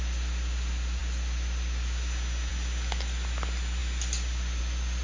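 Steady low electrical hum of the recording setup, with a few faint clicks in the middle, the clearest a quick pair about three and a half seconds in: a computer mouse being clicked.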